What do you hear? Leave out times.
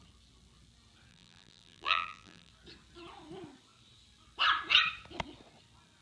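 Small puppy barking in short, high-pitched yaps.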